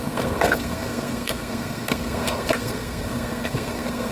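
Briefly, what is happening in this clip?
A handful of light, sharp taps and clicks from small cardboard craft pieces and a glue bottle being handled and set down on a tabletop, over a faint steady hum.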